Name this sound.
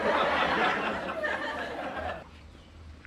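laughter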